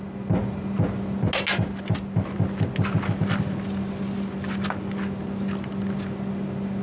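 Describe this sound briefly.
A sledgehammer head, swung on a pendulum from a 300 mm drop, knocks against a caravan's wall panel and bounces off it again and again.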